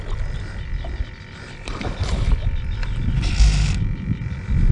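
Uneven low wind noise buffeting the microphone, with brief rustles and clicks from hands handling a baitcasting reel and its line, the wind louder in the second half.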